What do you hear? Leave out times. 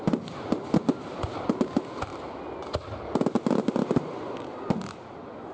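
Aerial fireworks going off in a display.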